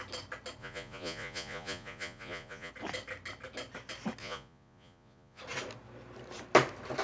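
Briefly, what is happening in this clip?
Tableware and utensils clinking and clicking rapidly while someone eats.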